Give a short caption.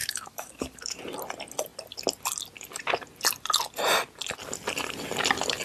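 Close-miked chewing of instant noodles: a steady run of wet mouth clicks and squishes.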